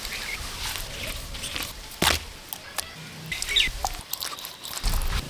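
An egg cracked with a knife blade, a sharp crack at the start, followed by scattered knocks and handling sounds as spice paste is mixed and rubbed onto a whole pomfret by hand. A bird chirps briefly in the background.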